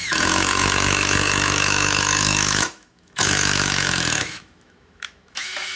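Makita 136 brushless cordless impact driver driving a screw into wood: a loud rattling run of about three seconds with the motor pitch slowly falling under load, a second shorter run a moment later, then near the end it runs again more lightly at a steady speed.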